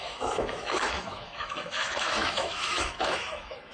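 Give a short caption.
A cardboard card box being opened and its foil card packs taken out and set down in a stack on a wooden table: rustling, with several sharp taps.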